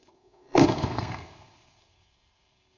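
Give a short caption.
Camo Blast consumer canister shell fired from a mortar tube.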